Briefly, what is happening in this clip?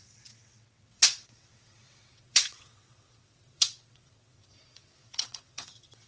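Plastic screen bezel of a Lenovo G710 laptop being pried off by hand, its retaining catches snapping loose one after another.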